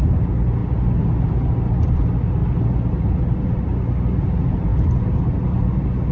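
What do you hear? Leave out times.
Car on the move: a steady low rumble of engine and road noise.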